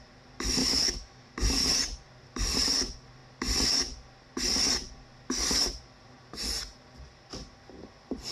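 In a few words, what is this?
card scraper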